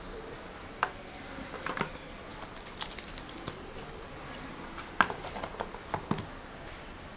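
Cardboard trading-card hobby box being opened and handled: about five sharp clicks and knocks of cardboard as the lid and inner tray are worked, with light scraping around two and a half seconds in.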